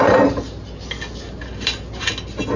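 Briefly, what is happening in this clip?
Clinks and knocks of a metal jigger, glasses and a glass bourbon bottle handled on a tiled countertop while bourbon is measured out.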